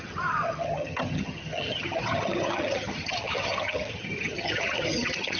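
Pond water sloshing and trickling as a person wades and tosses a plastic bottle trap into the water. A few short chirps come in the first half-second, and sharp clicks come about a second in and near the end.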